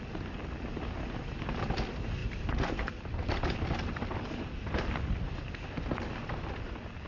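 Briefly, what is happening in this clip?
Mountain bike riding down a rough dirt trail: wind buffeting the microphone and tyres rumbling over the ground, with frequent short knocks and rattles from the bike over bumps.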